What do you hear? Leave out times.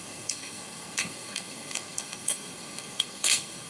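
Scattered faint clicks and taps.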